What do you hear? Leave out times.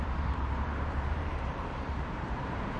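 Steady city street traffic noise.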